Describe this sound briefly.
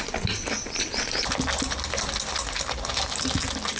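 Close-miked chewing of a mouthful of egg paratha with chilli paneer.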